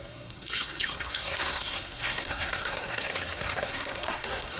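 Liquid poured from a glass bowl into a cloth towel lined over a blender jar, splashing and trickling as it strains through the cloth, starting just under a second in.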